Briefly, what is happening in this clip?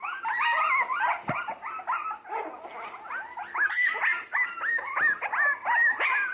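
Three-week-old Jack Russell terrier mix puppies whimpering, whining and yipping.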